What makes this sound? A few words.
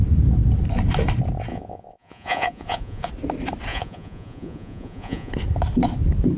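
wind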